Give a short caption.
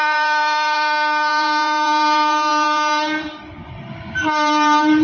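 Indian Railways WAP-class electric locomotive sounding its horn in three blasts.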